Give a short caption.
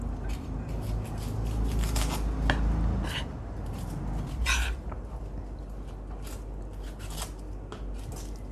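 Spoon and fork clinking and scraping on a plate during a meal: a scatter of light, irregular clicks.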